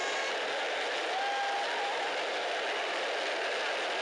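Steel ball-bearing wheels of a carrinho de rolimã rolling fast on asphalt: a loud, steady rolling noise with no engine.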